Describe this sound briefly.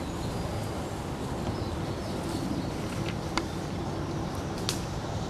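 Steady faint outdoor background hiss.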